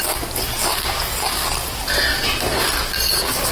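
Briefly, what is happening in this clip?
Close-miked eating: wooden chopsticks clicking against a ceramic bowl, with biting and chewing of braised fish, many short sharp clicks over a steady low background hum.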